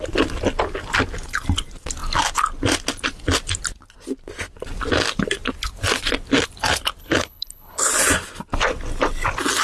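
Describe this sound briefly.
Close-miked eating of spicy instant ramen: long hissy slurps of noodles pulled in from a spoon, several times, with wet chewing and small clicks of the mouth between them.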